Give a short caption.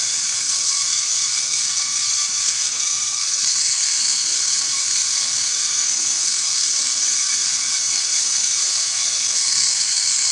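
LEGO Mindstorms NXT motor spinning a LEGO Technic gear train and wheel.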